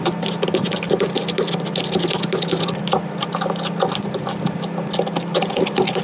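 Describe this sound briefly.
Rapid, irregular clicking and tapping of small hand tools working on an iPhone 14 Pro's body, over a steady low hum.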